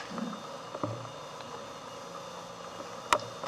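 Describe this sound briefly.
Steady room hum with a few scattered clicks and knocks.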